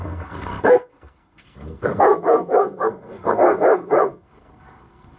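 German Shepherds play-growling during a rope tug-of-war, with one loud bark about a second in, then a quick run of about eight barks.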